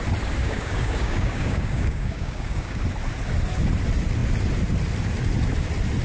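Wind buffeting the microphone in an uneven low rumble, over the steady rush of a shallow rocky stream.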